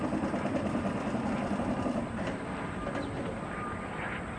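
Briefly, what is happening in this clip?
GE P42DC diesel locomotive's 16-cylinder engine running under power as it leads a passenger train toward the platform, with the steady rumble of the train on the rails.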